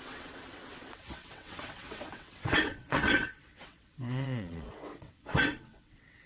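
Bubble wrap rustling as a cardboard box is slid out of it, then a few sharp knocks and taps as the box is handled and set down on a table.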